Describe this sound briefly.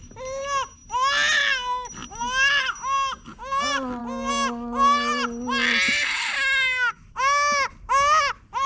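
Swaddled infant crying in a cradle.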